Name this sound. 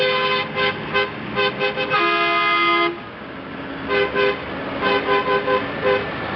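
tractor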